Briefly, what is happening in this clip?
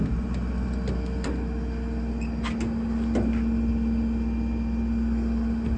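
A Ford 6.7 L Power Stroke V8 turbo-diesel idling steadily, a constant hum and low rumble, with scattered light clicks and knocks of hands on the steel service-body doors.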